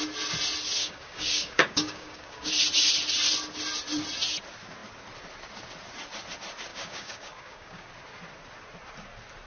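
Plastic jar handled with rubbing noises and one sharp click, then dry sugar poured from it in a hissing stream onto flour in a metal bowl for about two seconds.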